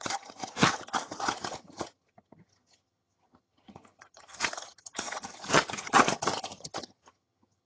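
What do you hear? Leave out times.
Trading-card pack wrappers being torn open by hand, crinkling and tearing.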